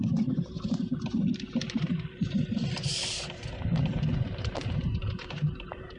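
A vehicle driving slowly over a rough, freshly cut dirt driveway: a low, uneven rumble of engine and tyres with frequent knocks and rattles from the bumps. There is a brief hiss about three seconds in.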